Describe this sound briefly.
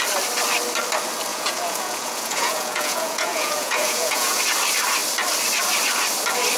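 Char kway teow noodles and egg stir-frying in a large wok: a steady hot sizzle with frequent, irregular clinks and scrapes of a metal spatula against the wok.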